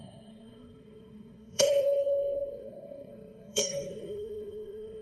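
Robotic glockenspiel (Heliphon) striking its metal bars: a loud two-note strike about two seconds in that rings and slowly fades, then a quieter two-note strike two seconds later that rings on.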